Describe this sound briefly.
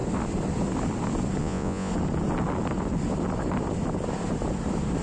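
Steady wind buffeting the microphone on the open steel deck of a work barge at sea, with the wash of choppy water alongside.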